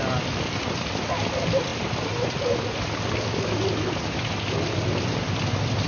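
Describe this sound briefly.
Heavy rain falling steadily on a wooden deck, puddles and lawn, a constant hiss of drops.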